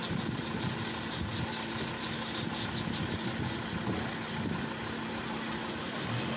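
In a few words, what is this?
vehicle engine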